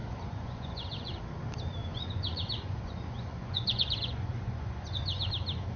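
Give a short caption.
American goldfinch calling: a string of short, high, sweeping chirps.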